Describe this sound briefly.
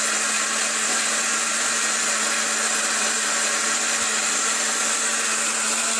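Electric mixer grinder running steadily at one unchanging pitch, grinding ginger and garlic with a little water into a paste.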